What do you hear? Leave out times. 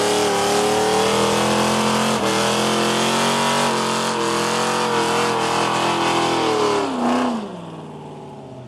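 Muscle car V8 engine revving loudly.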